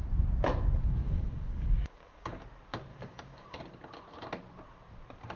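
Light knocks and taps as a plexiglass quarter window is handled and pressed against a seaplane's turtle deck, with one sharp snap about half a second in. A heavy low rumble underneath cuts off suddenly about two seconds in.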